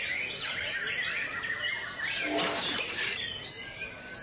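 Many caged songbirds singing at once in dense, overlapping chirps and warbles, white-rumped shamas (murai batu) among them. A louder, noisier call stands out for about a second, about two and a half seconds in, and a rapid high trill follows near the end.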